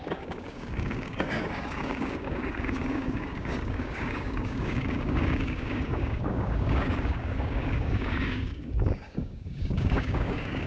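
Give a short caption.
Mountain bike riding fast down a rocky dirt trail: tyres crunching and rolling over stones, with the bike rattling and wind rushing over the helmet camera.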